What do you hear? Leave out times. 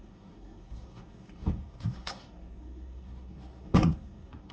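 Scattered light clicks and taps of hands, a screwdriver and small screws on the sheet-metal chassis of an opened LCD monitor during reassembly.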